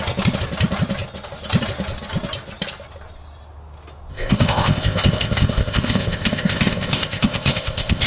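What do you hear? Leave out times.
Minibike's small single-cylinder engine running with its rear wheel up off the ground.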